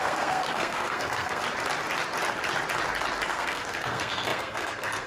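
A large seated audience applauding steadily.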